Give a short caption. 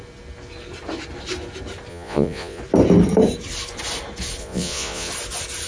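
Cloth rubbing oil into the wooden handle of an antique crosscut saw in quick repeated strokes.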